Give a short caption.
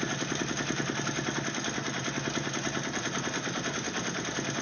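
Brother multi-needle embroidery machine stitching steadily, a fast, even run of needle strokes with the machine's clatter.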